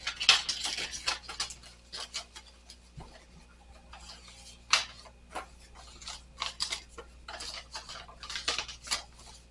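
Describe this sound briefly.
Paper rustling and scraping in irregular spurts, with a few soft knocks, as bills and checks are handled and put into envelopes.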